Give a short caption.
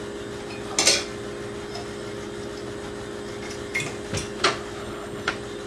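Irregular clinks of a metal spoon and forks against a glass jar and ceramic plates, about seven over the stretch, with a steady low hum underneath.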